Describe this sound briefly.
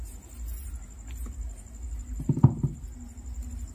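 Rustling and small clicks of book pages and hands handling a live wired microphone, over a steady low hum from the sound system.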